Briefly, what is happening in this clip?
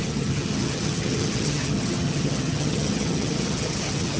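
Heavy thunderstorm downpour: rain pouring steadily, with low rolls of thunder swelling up several times.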